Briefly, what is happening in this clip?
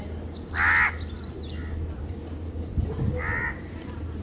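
WDP3A ALCO diesel locomotive heard from afar as a steady low engine rumble, with crows cawing a few times.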